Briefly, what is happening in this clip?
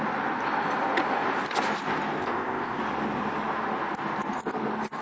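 A ring of keys jangling and clicking in a hand.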